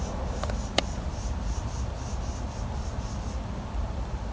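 A plastic button on a handheld OBD-II scan tool clicks once, sharply, about a second in, with a fainter click just before it. Under it is a low rumble and a faint high-pitched pulsing, about four pulses a second, that stops past the middle.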